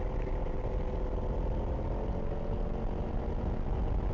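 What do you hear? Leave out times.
Race vehicle's engine running hard, heard onboard, its pitch rising and falling several times as it accelerates and eases off, over a heavy low rumble.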